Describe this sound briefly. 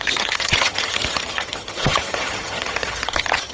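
Irregular crunching and crinkling as a tarp is handled and guyed out on snow.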